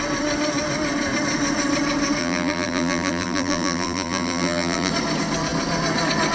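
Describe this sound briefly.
Whine of a 1/10-scale RC rock crawler's 550 brushed electric motor and geared drivetrain, its pitch rising and falling as the throttle changes.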